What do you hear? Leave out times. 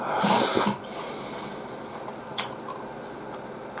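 Close-miked chewing and wet mouth sounds of a man eating katsudon, with scattered short clicks from chopsticks and food.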